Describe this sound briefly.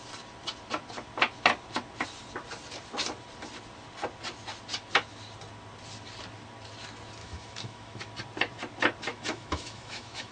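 Distress ink pad dabbed and rubbed along the edges of a paper tag.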